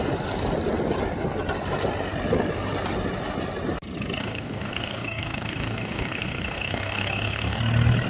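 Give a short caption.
Kubota MU4501 tractor's four-cylinder diesel engine running steadily under load as it pulls a tined cultivator through dry soil.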